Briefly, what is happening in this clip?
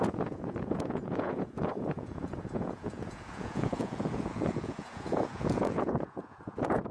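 Wind buffeting the microphone in loud, irregular gusts, over the low sound of slow-moving diesel passenger trains.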